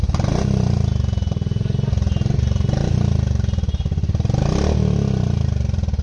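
Royal Enfield Hunter 350's single-cylinder engine running through a newly fitted aftermarket exhaust, revved up and down a few times. The exhaust note is a little heavier, bass-heavy, as the aftermarket pipe is meant to make it.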